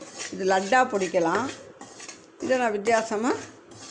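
Metal spatula scraping and stirring crumbly wheat flour in a steel kadai, the metal rubbing on metal giving two pitched squealing scrapes, one about half a second in and another near three seconds in.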